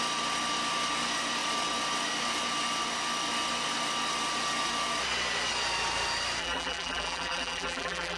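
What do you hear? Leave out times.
Lucas portable sawmill's engine running steadily under load as its saw cuts through a large log, a loud, even machine whine that changes tone abruptly a few times.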